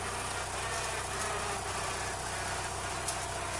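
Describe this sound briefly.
Engine of a small homemade utility yard truck idling steadily.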